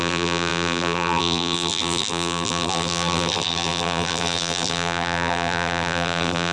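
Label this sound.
backhoe loader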